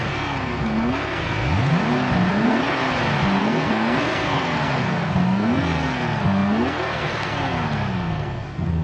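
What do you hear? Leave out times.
Car engine pulsing unevenly at low revs.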